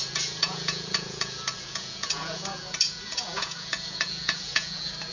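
Rapid, irregular light clicks and scrapes of a small hand tool working on a bolo blade and its wooden handle, over a steady low hum.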